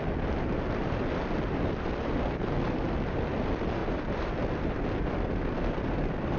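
Loud, steady wind rush buffeting the microphone of a motorcycle rider at speed.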